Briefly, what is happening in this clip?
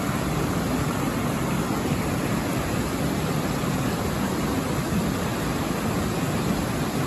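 Creek water rushing over rock ledges and small waterfalls, a steady hiss with no breaks.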